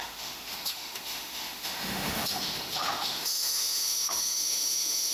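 Automatic kitchen towel and toilet paper rewinding machine running, with scattered sharp clicks and knocks from its mechanism. About three and a half seconds in, a loud steady hiss starts and runs for about two seconds.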